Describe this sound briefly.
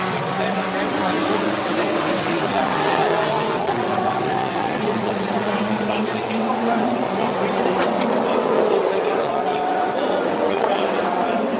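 Race car engines as cars pass one after another at speed, their engine notes rising and falling as each one goes by.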